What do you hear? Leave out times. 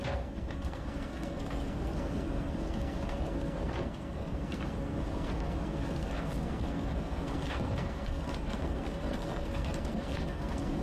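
Fishing boat's engine running steadily under a rush of water noise, with a few sharp knocks.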